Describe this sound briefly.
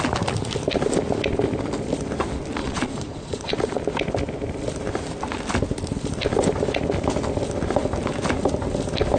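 Improvised experimental foley: a dense, irregular stream of sharp clicks and taps, some louder and brighter than others, over a low sustained drone.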